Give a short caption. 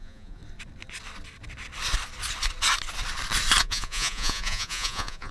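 Action camera being handled.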